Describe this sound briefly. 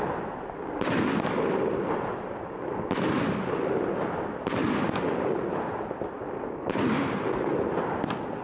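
'Let's Fetz' compound firework battery (146 shots, nearly 2 kg of net explosive) firing through.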